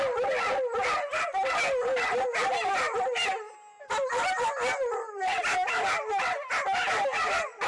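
Two or three dogs howling together, long wavering howls mixed with sharp yips and barks, with a brief break a little over three seconds in. The howling is set off by a siren, which these dogs react to with distress.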